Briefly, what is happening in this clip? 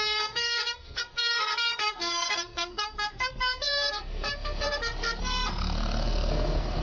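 Bus telolet horn, a multi-tone basuri horn set, playing a rapid tune of short stepped notes.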